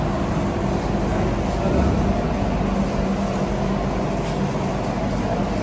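A steady machine drone with a low rumble underneath, holding an even level throughout.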